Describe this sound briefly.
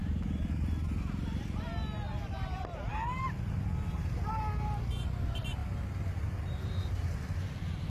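Motor vehicles in a convoy running with a steady engine rumble. Horns toot a few times and people shout over it.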